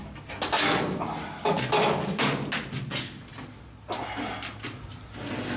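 Metal scraping and rattling in a series of irregular bursts as a cable-locked, welded metal door is worked at.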